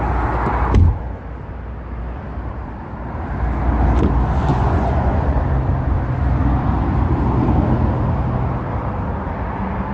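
A heavy thud of a car door or tailgate being shut about half a second in, then a lighter click of a door latch about three seconds later as the car's front door is opened. A steady low rumble runs underneath.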